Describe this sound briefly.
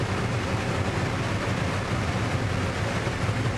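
Race car's engine running at steady high speed, heard from inside the cabin along with a loud, even rush of road and wind noise.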